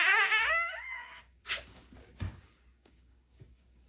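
A dog whining in a long, warbling call that wavers up and down in pitch and trails off about a second in. Two faint short knocks follow.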